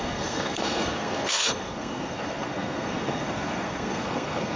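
River water running steadily past the bank, with one short, sharp hiss about one and a half seconds in.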